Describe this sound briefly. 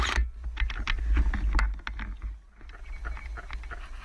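Footfalls and jostling of a person running with a body-mounted action camera, with rumbling wind noise on the microphone.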